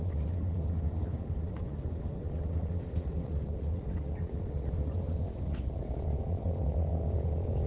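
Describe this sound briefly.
Forest insects.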